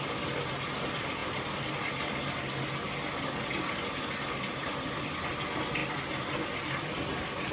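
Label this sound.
bathtub filling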